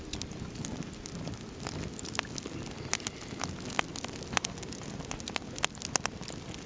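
Wood campfire burning: irregular sharp crackles and pops from the burning logs, several a second, over a low rumble of flames.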